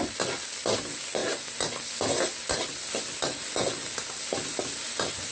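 Metal spatula scraping and knocking against a metal wok, about three strokes a second, while onion, garlic and tomato sizzle steadily in hot oil.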